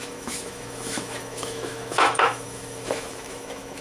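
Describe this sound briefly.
Sharp metal clinks and clatter of a grease tin and tools being handled on a workbench as the tin is opened.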